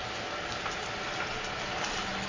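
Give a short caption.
Brown sugar, butter and bourbon glaze bubbling and sizzling in a frying pan as raw salmon fillets are laid into it, a steady crackle with scattered small pops.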